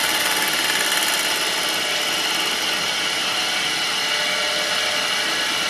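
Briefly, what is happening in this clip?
Horizontal milling machine running steadily with a motor whine while cutting the teeth of a clock's contrate wheel.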